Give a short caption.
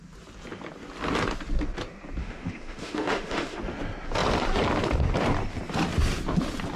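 Handling noise.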